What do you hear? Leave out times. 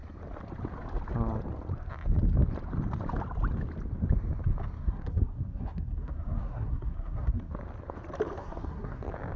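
Vinyl inflatable baby float being squeezed and handled to push its air out through the valve: irregular crinkling and rubbing of the plastic.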